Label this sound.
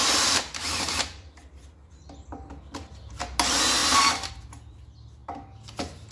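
drill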